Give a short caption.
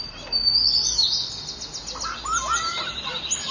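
Several small birds chirping and singing.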